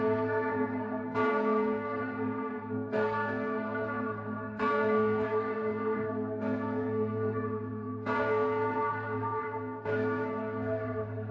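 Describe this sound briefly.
Large bronze church bells (Grassmayr, Innsbruck) swinging and ringing, heard close up in the bell tower.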